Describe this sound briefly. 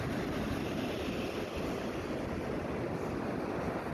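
Surf washing onto a sandy beach, a steady wash of noise, with wind buffeting the phone's microphone.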